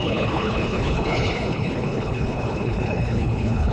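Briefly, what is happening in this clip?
Alstom R160A-1 subway train pulling into an underground station, its steady rumble echoing off the platform walls.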